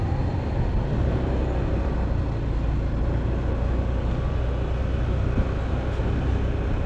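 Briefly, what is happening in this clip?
Motorcycle engine running steadily on the move.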